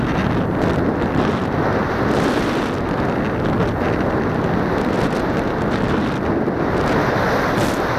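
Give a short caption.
Steady rush of airflow buffeting the microphone of a camera carried on an Alula Evo discus-launch glider in flight, a dense noise strongest in the low and middle range. There is no motor sound, since the glider is unpowered.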